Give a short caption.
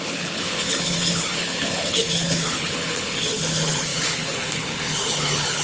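Meat band saw running, its blade cutting through mutton bone and meat as chops are sliced off.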